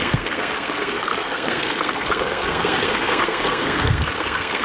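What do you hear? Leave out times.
A shallow stream running over stones in a narrow channel, heard close as a steady trickling rush.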